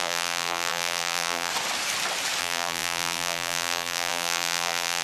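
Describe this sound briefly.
Heavy rain and hail pouring down, a steady, even hiss.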